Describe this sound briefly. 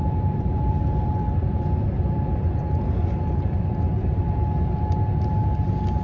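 Cabin noise of a Boeing 787-8 climbing after takeoff: a steady roar from its Rolls-Royce Trent 1000 engines and the airflow.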